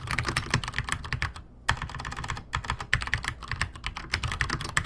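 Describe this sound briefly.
Continuous fast typing on a Compaq-branded Cherry G80-1800 keyboard (G80-1838HPU) with vintage PCB-mounted Cherry MX Brown tactile switches, Cherry doubleshot keycaps and clipped, lubed stabilizers: a dense patter of key clicks and bottoming-out clacks.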